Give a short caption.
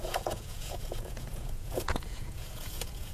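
Pliers squeezing a metal book corner onto the edge of a folio cover: scattered faint rustles and scrapes of handling.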